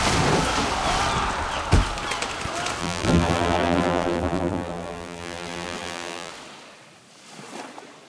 Pirat-battle
Compilation of sounds as a navy battle on a pirate ship
fight, battle, pirate, navy-battle, cannon, ship